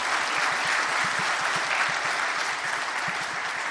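A large audience applauding, a steady dense clapping.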